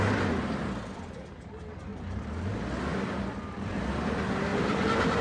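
Off-road Jeep Wrangler's engine revving under load as it crawls through a deep mud rut. It swells loud at the start, eases off about a second in, then builds again toward the end.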